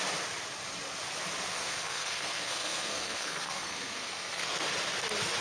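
Steady hiss of small sea waves washing onto a sandy beach, getting a little louder about four and a half seconds in.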